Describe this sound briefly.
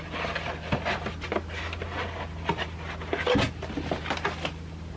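Cardboard boxes and their contents being handled and shifted by gloved hands: rustling, scraping and small knocks.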